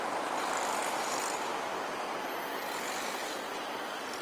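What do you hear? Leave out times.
Steady hiss of road traffic.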